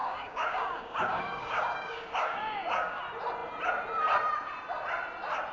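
Flyball dogs barking repeatedly, about two barks a second, with people's voices mixed in.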